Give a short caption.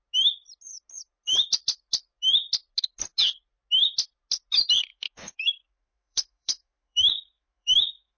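Common redstart calling.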